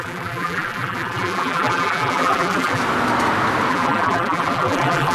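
Carbureted V8 engine running steadily at idle: a low, even hum with hiss from the open carburetor. It gets a little louder about one and a half seconds in.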